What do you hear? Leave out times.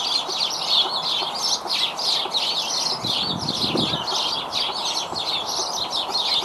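A flock of small songbirds chattering without pause, a dense mass of rapid, high chirps overlapping one another.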